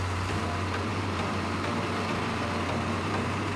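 Diesel engines of heavy machinery running steadily with a constant low drone: a dump truck tipping its load of sand while a wheel loader moves in close.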